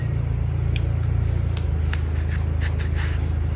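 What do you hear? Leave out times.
A few faint clinks and light taps over a steady low hum.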